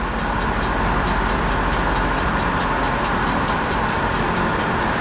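A steady, rapid ticking, about four ticks a second, over a low hum and hiss.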